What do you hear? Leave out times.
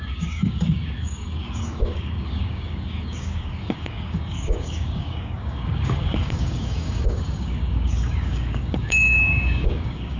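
Outdoor ambience of small birds chirping.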